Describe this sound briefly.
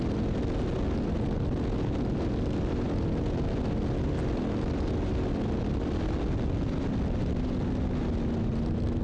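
MerCruiser 496 Mag HO 8.1-litre V8 in a Pantera 24 powerboat, running hard at steady high revs over the rush of wind and water.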